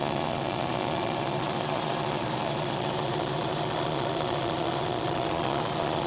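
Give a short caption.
A vehicle engine running at a constant speed: a steady drone whose pitch does not change.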